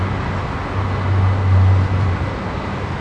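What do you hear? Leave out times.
RET metro train approaching along the track.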